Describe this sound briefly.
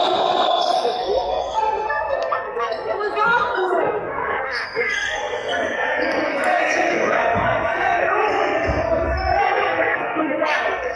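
Basketball game sounds on a hardwood gym court: the ball bouncing on the floor, sneakers squeaking and voices calling out.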